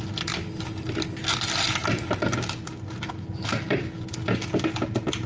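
Hands folding a tortilla around a burrito filling on a ceramic plate: soft rustling and crinkling with irregular light taps and clicks, over a faint steady hum.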